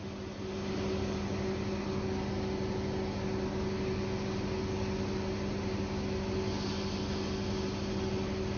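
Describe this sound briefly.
Diesel locomotive engine idling steadily, a constant low hum with a rumble underneath.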